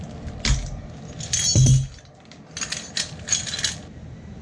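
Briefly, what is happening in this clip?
Metal parts of a new trailer tongue jack and its bolts being unpacked and handled: many separate clinks, clanks and knocks of metal on metal and on a concrete floor.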